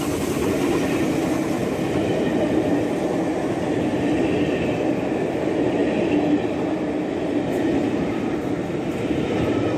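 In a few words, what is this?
steam train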